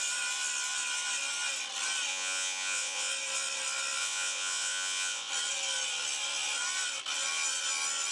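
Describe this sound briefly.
Angle grinder with an abrasive disc grinding steel.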